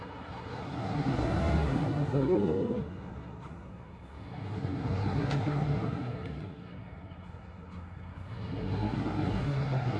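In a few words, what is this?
truck engine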